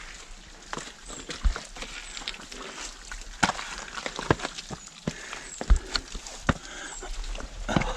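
Hiker's boots stepping and scraping on a steep wet rock slab during a scramble, with scattered sharp knocks and scuffs against the rock.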